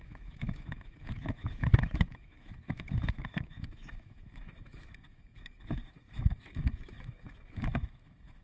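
Downhill mountain bike rattling and clattering as it rolls fast over wooden planks and a rough dirt trail: irregular knocks and thumps from the chain, suspension and frame over bumps, over a rush of tyre noise. The loudest knocks come about one and a half seconds in and again near the end.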